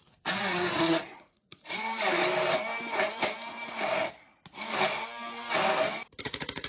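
Handheld immersion blender pureeing onion in a tall plastic beaker, run in three bursts of a few seconds each, its motor pitch dipping and recovering as it works. Near the end it gives a quick stutter of rapid pulses, then stops.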